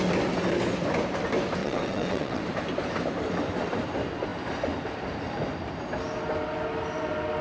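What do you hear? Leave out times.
Diesel-hauled passenger train passing on the rails, its wheels clicking rapidly over rail joints and slowly fading as it moves away.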